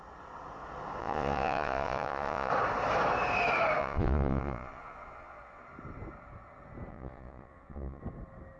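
PKP Intercity passenger train passing close by at speed. Its noise builds, stays loud for about three seconds with a rhythmic clatter of wheels, and ends in one sharp bang. It then dies away with a few softer knocks and a faint steady tone.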